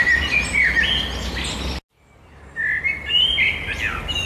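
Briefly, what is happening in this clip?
Small birds chirping in quick, high calls.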